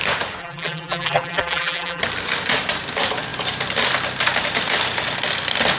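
Wooden house framing cracking and splintering in a rapid, irregular series of sharp snaps and creaks as the demolished structure is strained.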